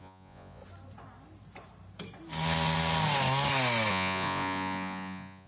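A small engine starts loudly about two seconds in, holds its pitch briefly, then winds down, its pitch falling steadily as it fades over about three seconds.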